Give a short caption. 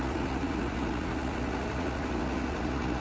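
Tracked combine harvester's diesel engine running steadily at an even speed while the machine crawls down steel loading ramps off a truck.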